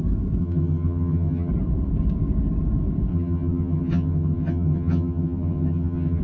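Inside the cabin of a Boeing 737-700 taxiing: steady low rumble of its CFM56-7B turbofans at taxi power, with a steady whine over it. Three short clicks come about two-thirds of the way through.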